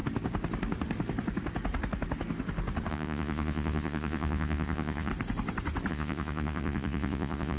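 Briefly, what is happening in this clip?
Robinson R44 Clipper II helicopter in flight, heard from inside the cabin: steady rotor and engine noise with a rapid, even beat from the blades.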